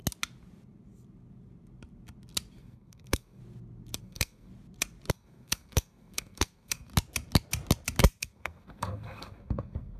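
Smith & Wesson Model 15-3 .38 Special revolver's action being worked by hand: sharp metallic clicks of the hammer and cylinder mechanism, a few at first, then faster and closer together, about four a second shortly before they stop. A softer rubbing of the gun being handled follows near the end.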